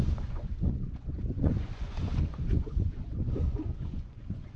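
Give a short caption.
Wind buffeting the microphone.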